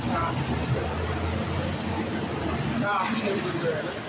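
A man shouting from some distance, with two short outbursts: a faint one about half a second in and a louder one about three seconds in. Underneath is steady street noise, with a low traffic engine rumble that fades out near the three-second mark.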